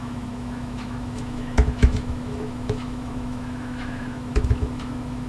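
A few computer keyboard keystrokes in small clusters, about two seconds in, again past four seconds and near the end, as a user name is typed. Under them is a steady low hum.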